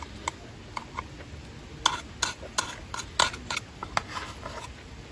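Eating utensils clinking and scraping against a bowl while someone eats a steak rice bowl: a quick, irregular run of light clicks, thickest in the middle.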